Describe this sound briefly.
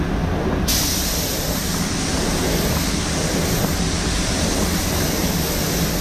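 Paint booth air-handling fans running with a steady low hum. Over it.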